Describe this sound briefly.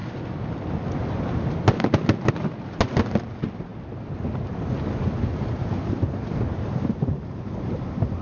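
Fireworks display: aerial shells bursting in clusters of sharp bangs and crackle over a continuous low rumble of further explosions.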